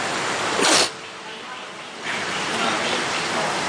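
Loud breathy hissing close to the microphone, with a short sharp burst of breath about a second in, then more breathy, half-voiced sounds.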